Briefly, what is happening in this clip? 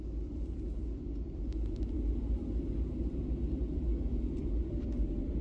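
Steady low rumble of a Boeing 737-700 taxiing, heard inside the cabin: its CFM56-7B engines at taxi power and the roll of the airframe.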